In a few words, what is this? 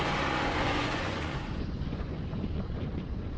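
motorcycle engine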